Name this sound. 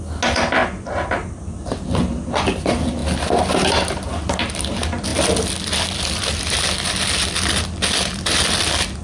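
plastic bag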